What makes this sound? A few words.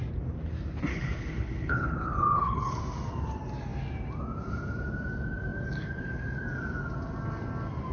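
siren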